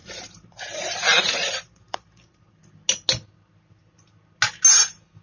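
Steel ladle stirring curry in an aluminium pressure cooker pot: a short scraping stir about a second in, then sharp metal clinks of ladle on pot, the loudest near the end.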